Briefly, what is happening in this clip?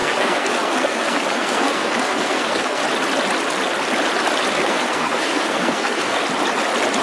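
Shallow stream running fast over and around a rock, water rushing and splashing at a steady level throughout.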